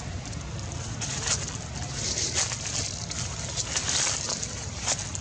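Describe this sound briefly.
Rustling and crackling in irregular bursts over a steady low rumble.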